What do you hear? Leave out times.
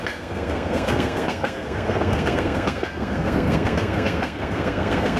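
Wheels of a moving passenger train clattering over the rails, with a steady rumbling rush of running noise and irregular clicks from the track. This is heard from an open carriage window.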